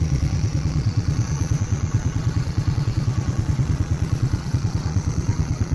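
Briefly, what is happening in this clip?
Motorcycle engine running steadily while riding, a fast even pulse.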